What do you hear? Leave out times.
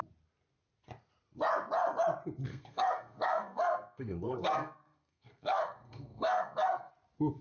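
A small dog barking repeatedly in quick, sharp runs at a toy dog it does not want in the house.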